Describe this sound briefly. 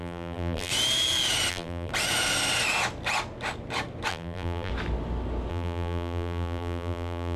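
Cordless drill driving screws into 2x4 framing lumber.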